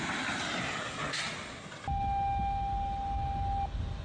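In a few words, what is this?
ship horn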